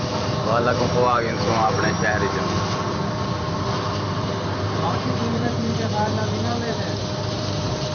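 Petrol station fuel dispenser running as it pumps fuel into a vehicle: a steady mechanical hum with a constant whine, under men's voices in the first couple of seconds.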